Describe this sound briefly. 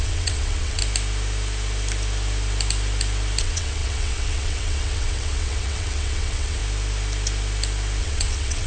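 Scattered clicks of a computer mouse and keyboard, in small clusters with pauses between them, over a steady low hum.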